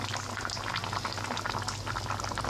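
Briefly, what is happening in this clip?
Broth with chicken pieces boiling in a pot: a steady, dense crackle of bubbling, with a low hum underneath.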